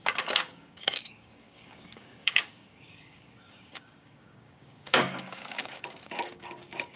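Steel hand tools clinking against engine metal as a socket and ratchet take out the 10 mm bolts holding the wiring-loom bracket to the alternator. There are single sharp clinks, a louder clatter a little past halfway, then a run of quick light clicks near the end.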